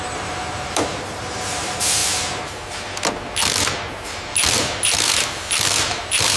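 Cordless power drills running in a string of short bursts, about one every half to one second, starting about three seconds in, over a steady hum. A single sharp click comes about a second in.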